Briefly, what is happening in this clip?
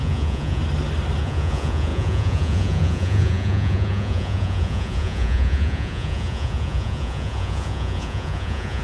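Steady low rumble of an idling vehicle engine.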